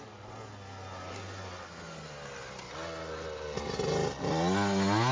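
Motocross dirt bike engines: one running fairly quietly in the distance, then from about four seconds in another bike comes close, its engine revving up and down with the throttle and growing loud.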